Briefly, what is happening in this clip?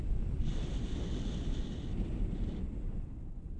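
Wind buffeting the microphone of a camera held out from a paraglider in flight.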